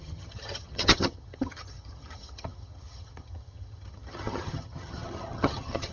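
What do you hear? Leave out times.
Cardboard box being opened by hand: flaps pulled back and the cardboard rustling and scraping.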